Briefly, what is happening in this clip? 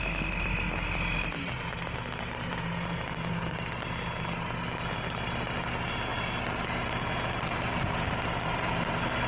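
Mack 12.0-litre inline-six diesel in a 1995 Mack CH613 semi truck idling steadily, with a thin high whine that comes and goes.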